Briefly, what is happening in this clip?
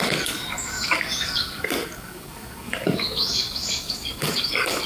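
Cats eating from a bowl: scattered sharp crunches and clicks of chewing, with faint bird chirping in the background.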